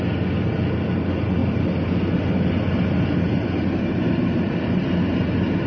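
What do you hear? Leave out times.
Steady low rumble of a large container ship passing close by, its engine drone carrying a broad hiss above it, with no change in level.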